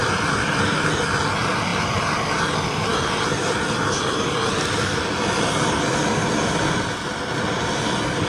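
Handheld butane kitchen blowtorch burning with a steady hiss as its flame is passed over a greased leather boot, with a brief slight dip about seven and a half seconds in.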